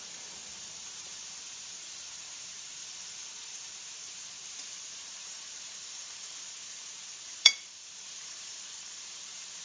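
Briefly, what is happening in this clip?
Kitchen handling sounds over a steady sizzling hiss.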